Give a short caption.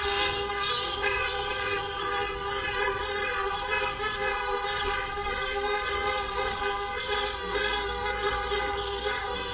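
Many car horns honking together in a dense, overlapping din that does not let up, over a low rumble of traffic: a honking protest in jammed traffic.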